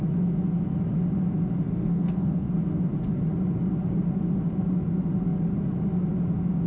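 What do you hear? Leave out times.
Steady drone inside the cabin of a Boeing 747-400 airliner: jet engine and airflow noise with a strong low hum, unchanging throughout, with a few faint clicks.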